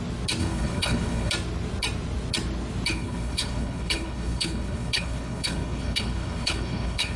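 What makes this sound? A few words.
clock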